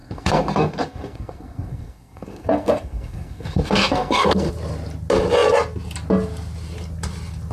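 A plastic scoop knocking and scraping against stainless steel bowls while wet, paste-coated chili peppers are scooped and tipped from one bowl into another: a string of separate clinks, some with a brief metallic ring. A low steady hum comes in about halfway.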